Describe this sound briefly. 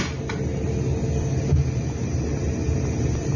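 A pot of pasta water at a rolling boil on a gas hob, a steady bubbling rumble.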